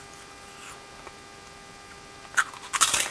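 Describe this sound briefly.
Someone chewing freeze-dried Milk Duds close to the microphone.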